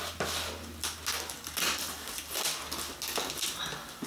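Packaging being handled and opened by hand: an irregular run of crackles and sharp clicks, with louder snaps about one and a half seconds in and near the end.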